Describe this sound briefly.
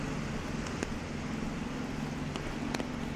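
City traffic on a rain-wet avenue.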